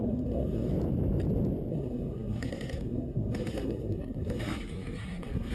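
Wind buffeting the camera's microphone: a steady, low rumble.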